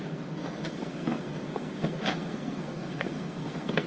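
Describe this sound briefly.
Parts packaging being handled: scattered short rustles and light clicks of boxes and bags.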